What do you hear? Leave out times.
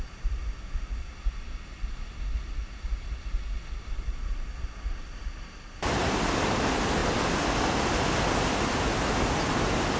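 Gusty wind buffeting the microphone.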